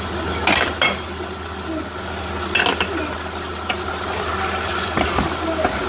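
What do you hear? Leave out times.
A spoon stirring in a metal cooking pot.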